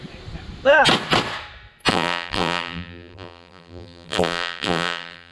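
CZ Czechmate compensated 9mm open-class pistol firing rapid shots in three quick pairs, each pair a fraction of a second apart.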